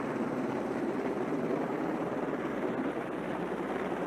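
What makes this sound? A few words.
helicopter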